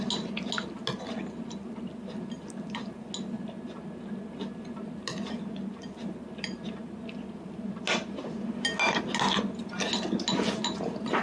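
A small child eating: quiet chewing with scattered light clicks, and a few sharper taps of a spoon on a plastic plate about seven and a half to nine and a half seconds in, over a faint steady hum.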